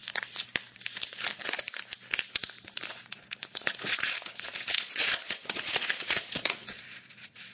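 A 2012 Topps Gypsy Queen baseball card pack's wrapper crinkling and tearing as it is opened by hand: a dense run of crackles that thins out and dies away over the last couple of seconds.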